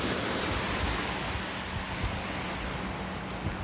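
Small waves washing up onto the sand as a steady hiss, with a faint steady low hum underneath.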